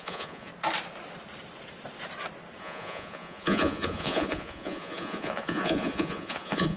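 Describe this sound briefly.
Scattered knocks, clicks and clatter of Starlink pole-mount hardware being handled and fitted.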